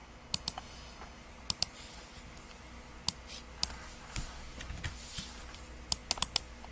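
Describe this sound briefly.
Computer mouse and keyboard clicks: about a dozen short, sharp clicks, many in quick pairs like double-clicks.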